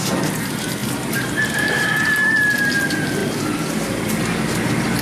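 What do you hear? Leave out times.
A small Jack Russell–Shih Tzu cross dog chewing raw fish: scattered wet smacking and crunching clicks.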